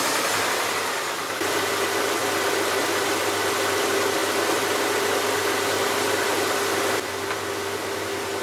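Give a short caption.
Minivan's petrol engine being started.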